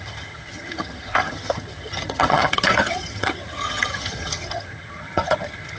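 Irregular sharp knocks: single ones about a second in and near the end, and a quick cluster a little before the middle, with a few faint short chirps over a low steady hum.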